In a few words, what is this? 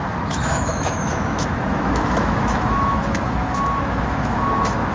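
reversing alarm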